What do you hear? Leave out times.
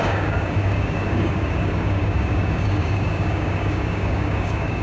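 Class 334 Juniper electric multiple unit heard from inside the passenger carriage: a steady low rumble as the train runs along.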